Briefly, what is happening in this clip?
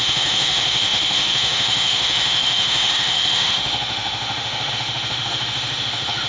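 Vertical band saw ripping a teak plank, making a high cutting noise over the steady drone of the motor driving the mill.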